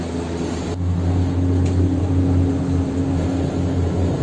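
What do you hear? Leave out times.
Steady low mechanical hum with a faint held tone: gondola cableway station machinery, heard from inside a gondola cabin.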